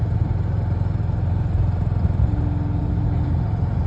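Motorcycle engine running steadily at cruising speed while riding, with a brief break in the sound near the end.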